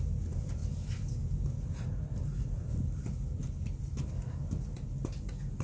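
Metal putty knife scraping and spreading putty along a wooden door frame: scattered light scrapes and clicks over a steady low rumble.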